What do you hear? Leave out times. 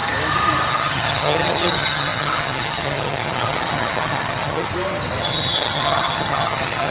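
Basketball game in a large, echoing hall: the ball bouncing on the hardwood court among a steady din of voices from players and spectators, with a few short high squeaks.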